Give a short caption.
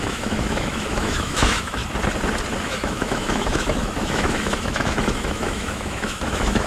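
Mountain bike riding fast down a dirt trail: wind rushing over the camera's microphone and a steady rumble and rattle from the tyres and bike on rough ground, the level rising and dipping unevenly with the terrain.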